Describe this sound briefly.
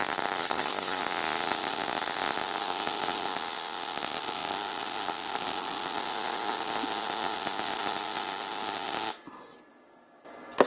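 MIG welding arc running steadily on steel plate, using thin .025-inch ER70S-3 wire under C25 (75% argon, 25% CO2) shielding gas.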